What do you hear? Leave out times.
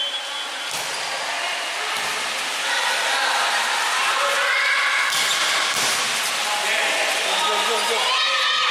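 Indoor volleyball rally: the ball being struck and hitting the hard court with sharp slaps and thuds at irregular moments, over constant shouting and calling from players and spectators in a reverberant hall.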